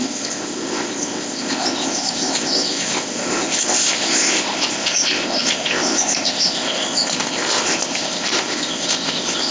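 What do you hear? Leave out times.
Small birds chirping over a steady outdoor background hiss, with a few sharp clicks.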